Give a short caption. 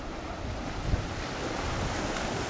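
Small waves breaking and washing up a sand beach, a steady rush of surf that slowly swells and eases, with wind buffeting the microphone.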